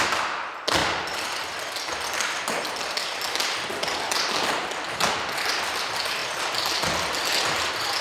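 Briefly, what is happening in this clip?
Rapid rhythmic footwork: several dancers' shoes tapping and stamping on a wooden stage floor, in quick runs of sharp taps with heavier stamps among them, for percussive dance performed as a group.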